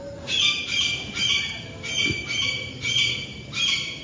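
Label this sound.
bird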